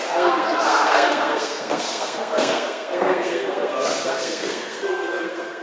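Voices talking and calling out, echoing in a large hall, with a sharp hit right at the start, a boxing glove landing during sparring.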